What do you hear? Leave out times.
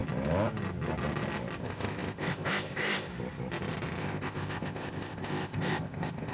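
Modified muscle-car engines and a Mazda rotary engine idling and revving as cars roll slowly past one after another.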